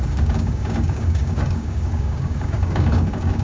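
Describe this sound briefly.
Ruislip Lido Railway's 12-inch-gauge miniature train running along the line, a steady low rumble of wheels on rail.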